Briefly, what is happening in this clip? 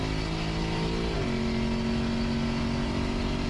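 Turbocharged 5.3-litre LS V8 of a 1993 Chevy 1500 pulling hard through the gears of its Turbo 400 automatic.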